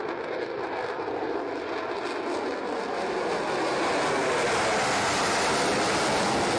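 Concorde's four Olympus 593 turbojets, loud jet noise as the airliner climbs out overhead. It swells about three and a half seconds in as the aircraft passes above, with a sweeping, phasing tone.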